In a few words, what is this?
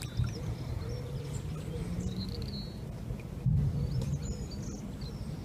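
water splashing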